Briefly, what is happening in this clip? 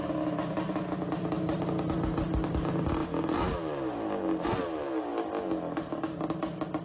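Suzuki LT500R Quadzilla's 500 cc single-cylinder two-stroke engine running through a Dr. Q exhaust on its first start-up after a rebuild. It idles steadily, with about four quick throttle blips that rev it up and let the pitch fall back.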